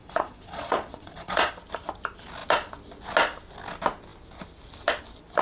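Kitchen knife slicing a head of cabbage into thin shreds and striking a wooden cutting board: a dozen or so sharp, crisp chops at an uneven pace of about one to two a second.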